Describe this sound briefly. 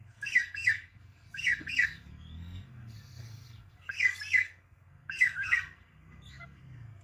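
Parakeets squawking, Indian ringnecks and an Alexandrine: many short harsh calls, often in quick runs of two or three.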